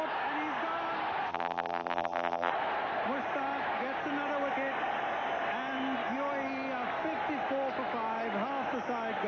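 Large stadium crowd cheering and shouting after a wicket falls, with many individual voices yelling above a steady roar.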